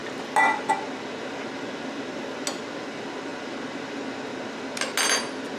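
Wire whisk beating an oil-and-vinegar dressing in a glass measuring cup: a steady swish of liquid, with the whisk clinking against the glass a few times and a louder run of clinks near the end.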